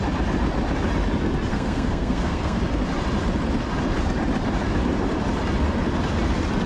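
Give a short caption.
Freight train of covered hoppers and tank cars rolling past close by.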